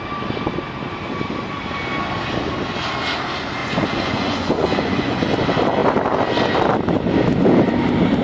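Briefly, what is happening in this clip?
Airbus A321neo's turbofan jet engines at takeoff thrust during the takeoff roll.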